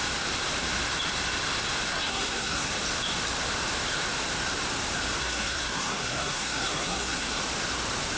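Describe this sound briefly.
Steady hiss of light rain, with a continuous high-pitched insect trill and short bird chirps now and then.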